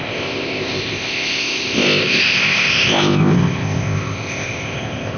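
A motor vehicle's engine running nearby, growing louder about two seconds in and peaking around three seconds, like a vehicle passing by, then easing off.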